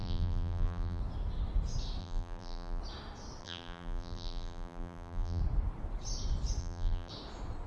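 Small songbirds singing and chirping in short, quickly repeated phrases, over a steady low rumble.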